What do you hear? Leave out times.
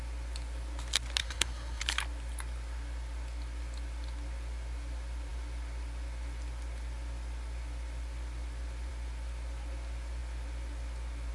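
Steady low electrical or fan-like hum.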